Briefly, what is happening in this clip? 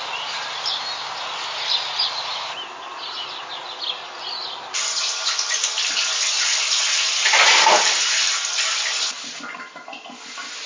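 Kitchen washing-up at a sink: running water from the tap and dishes and cutlery clinking.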